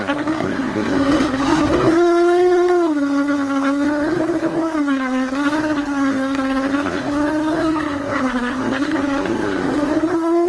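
ZMR250 racing quadcopter's brushless motors and propellers whining, heard through the onboard keycam's microphone, the pitch rising and falling again and again as the throttle changes. A brief burst of noise about one and a half seconds in.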